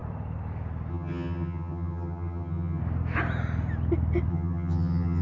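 Supercharged V6 of a Mercedes C32 AMG running at low revs through its Magnaflow muffler exhaust, a steady low rumble that grows slightly louder. A brief high-pitched sound about three seconds in.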